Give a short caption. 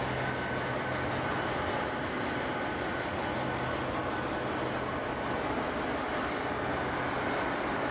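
Infranord MZ-class diesel locomotive with its EMD two-stroke diesel engine hauling a timber train in slowly.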